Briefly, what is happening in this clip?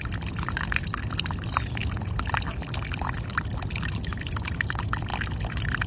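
Rain falling, an even hiss under a faint low hum.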